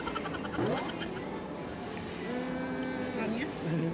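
A woman's wordless voice: a rising exclamation about a second in, then a held hum for about a second, over steady background noise.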